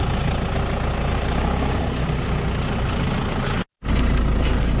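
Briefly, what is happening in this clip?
A farm machine's engine running steadily, a low rumble heard from inside the cab.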